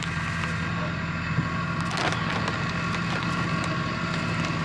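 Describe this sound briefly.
Plastic bag of dry fishing groundbait rustling and crinkling as it is poured into a bowl and handled.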